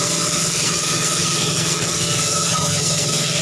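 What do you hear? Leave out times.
A steady high hiss over a low steady hum.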